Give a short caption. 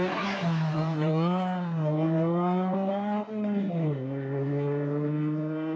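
Rally cars at full stage pace, engines revving hard and pitch sweeping up and down with gear changes and lifts.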